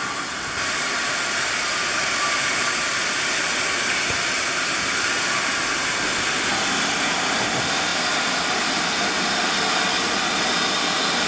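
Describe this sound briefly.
GWR 2884 class 2-8-0 steam locomotive No. 3802 moving slowly with a steady hiss of escaping steam.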